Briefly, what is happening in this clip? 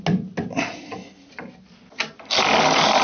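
Tow-bar bolts being undone on an old Citroën Méhari chassis: scattered clicks and knocks of a wrench on the fittings.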